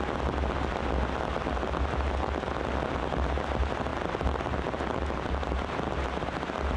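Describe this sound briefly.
River water flowing with a steady rush.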